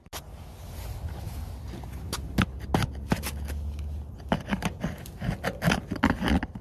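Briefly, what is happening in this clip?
An inspector's probe tapping and poking composite house siding to check it for damage.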